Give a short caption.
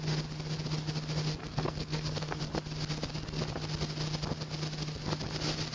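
Tow boat's engine running steadily under way, a low drone over the hiss of the wake and wind on the microphone.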